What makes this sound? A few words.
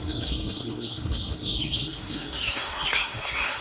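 bird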